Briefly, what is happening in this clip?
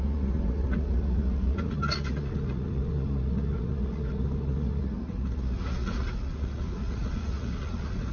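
Komatsu PC210 excavator's diesel engine running steadily, heard from inside the cab, its note shifting a few times as the hydraulics are worked.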